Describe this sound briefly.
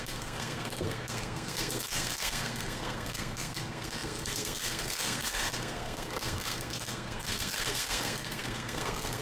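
Foil wrappers of Panini Mosaic football card packs being torn open and crinkled, in irregular bursts of crackling.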